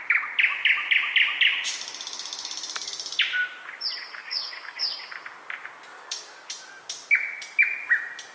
Exotic sounding bird recorded very close with good sound quality
A bird, probably nightingale or some thrush, but I am not an ornithologist to say for sure. Thanks, God bless :)